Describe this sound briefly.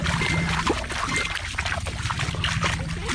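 Barefoot footsteps crunching and rustling through dry leaf litter and brush, with irregular crackles of leaves and twigs.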